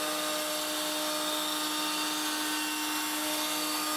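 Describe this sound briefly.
Table-mounted router running at a steady high pitch while a walnut leg is fed along the fence past a 1/8-inch roundover bit.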